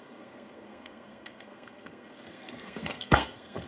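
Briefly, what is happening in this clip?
Brass .308 rifle cases clinking and knocking as they are handled at a reloading press and set into a plastic loading block. About half a dozen separate sharp clinks, spread out with quiet gaps between them.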